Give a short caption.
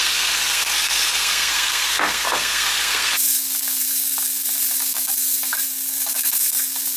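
Beef and soybean sprouts sizzling in a nonstick frying pan while a wooden spatula stirs and scrapes them.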